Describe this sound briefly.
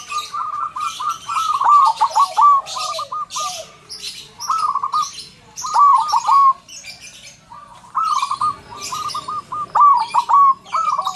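Zebra dove (perkutut) cooing.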